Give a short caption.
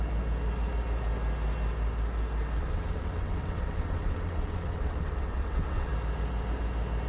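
Heavy wrecker's diesel engine running steadily with a deep, even throb while it powers the boom hydraulics for a lift.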